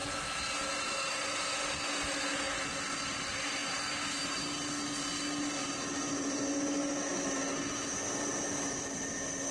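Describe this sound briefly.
Airbus A310's twin jet engines running at low taxi power as the airliner rolls and turns on the ground: a steady high whine over a lower hum and an even rush of noise.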